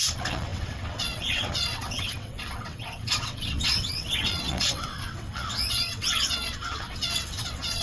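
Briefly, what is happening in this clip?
A mixed flock of aviary birds, finches and Bourke's parakeets, chirping continually: many short high calls overlapping, with a sharp click now and then.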